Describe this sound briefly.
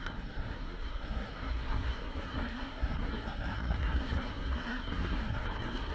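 Sodi SR4 go-kart engine running continuously during a race, under a heavy low rumble.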